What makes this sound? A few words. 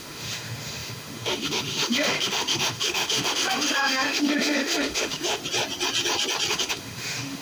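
marker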